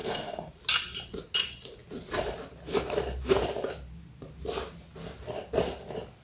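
Pliers and other hand tools being slid into and pulled from the pouches of a poly ripstop tool belt: fabric rustling with several sharp metal clicks and clinks.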